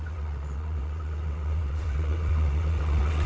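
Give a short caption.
Diesel railcar train approaching and running past along the platform.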